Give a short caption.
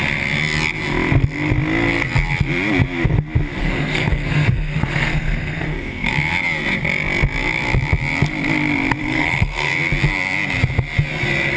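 KTM 350 SX-F's single-cylinder four-stroke engine heard from the rider's helmet camera, revving up and dropping back again and again as he accelerates, shifts and brakes.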